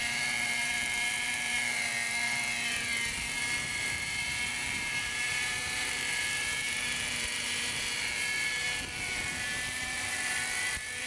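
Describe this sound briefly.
Radio-controlled model helicopter running steadily, its engine and rotor whine wavering up and down in pitch as it lifts off and hovers low over the water.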